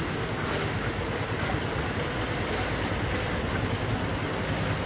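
Steady low rumble and rush of a motorboat under way, its engine running under the noise of water and wind.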